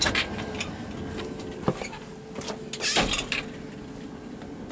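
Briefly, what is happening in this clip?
Footsteps and handling noise while walking.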